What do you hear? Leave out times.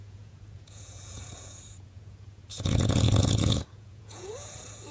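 A sleeping French bulldog snoring.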